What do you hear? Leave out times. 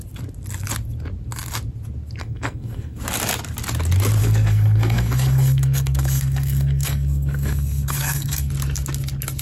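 Close-up crunching and chewing of a breaded fried jalapeño bite.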